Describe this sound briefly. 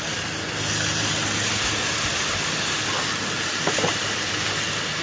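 Pork butt steak sizzling on a grill grate over a wood fire after being flipped.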